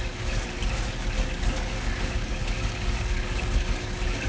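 GM LS V8 with a stage 2 cam idling, its idle jittery and uneven from the cam. A ticking runs over it that sounds like valve train noise.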